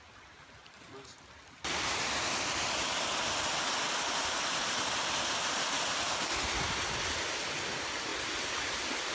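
Rushing water of a rocky woodland stream tumbling over small falls, a steady hiss that comes in suddenly about one and a half seconds in after a quiet stretch.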